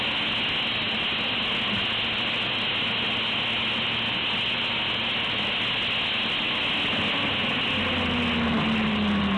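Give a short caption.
Vintage two-stroke Vespa scooter engine running steadily at speed under a loud hiss, pulling up a mountain climb.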